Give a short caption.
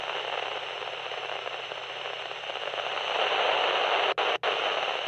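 Two-way radio static.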